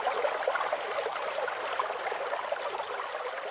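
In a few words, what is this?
river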